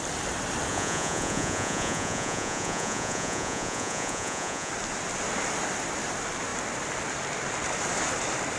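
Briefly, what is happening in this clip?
Ocean surf washing onto a sandy beach.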